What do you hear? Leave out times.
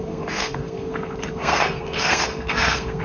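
Close-up eating sounds of a mouthful of Indomie Mi Goreng fried instant noodles being chewed and slurped: scattered short wet mouth sounds.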